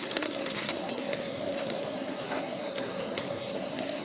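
Steady low crackling and hiss of pupusas cooking on a hot griddle, with a few small clicks in the first second.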